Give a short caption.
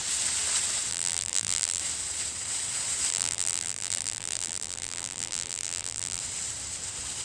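Dry fallen leaves rustling and crunching as puppies run through them, over a steady high hiss.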